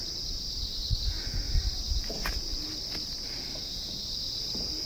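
Steady high-pitched chorus of insects buzzing, with some low rumbling between one and two seconds in.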